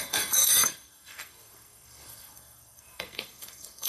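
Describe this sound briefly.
Metal hand tools clinking.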